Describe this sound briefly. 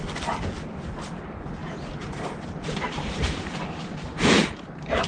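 A dog moving over dry leaf litter and brush, its paws crunching and rustling the leaves in scattered crackles.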